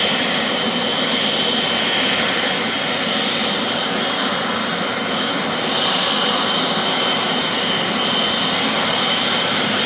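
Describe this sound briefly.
Boeing 777F freighter's twin GE90 turbofan engines running at taxi power as the aircraft rolls past: a steady jet roar with a thin high fan whine over it.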